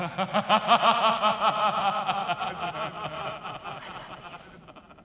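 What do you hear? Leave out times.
A man laughing loudly in quick pulses.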